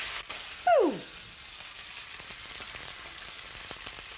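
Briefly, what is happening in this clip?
Steak searing in avocado oil in a very hot cast iron skillet.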